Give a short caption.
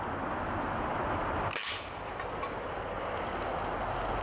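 Hatsan Striker .25 calibre break-barrel spring-piston air rifle firing.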